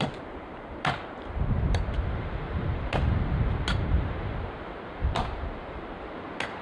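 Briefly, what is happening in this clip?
Homemade axe chopping into a dead conifer trunk.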